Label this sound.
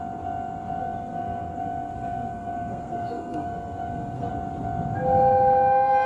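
freight train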